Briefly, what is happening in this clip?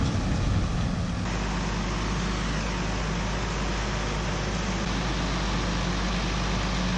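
Farm machine engines running steadily, heard across several short clips that change abruptly in level and pitch.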